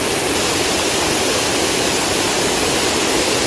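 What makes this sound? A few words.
waterfall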